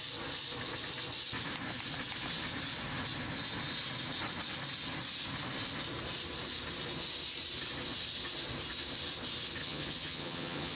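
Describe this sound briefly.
Loud, steady hiss and rumble of a commercial kitchen.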